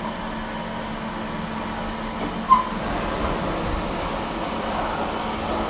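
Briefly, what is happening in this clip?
SMW inclined elevator car running with a steady mechanical hum and a constant low tone as it arrives at the landing.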